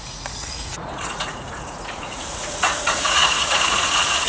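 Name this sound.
water spray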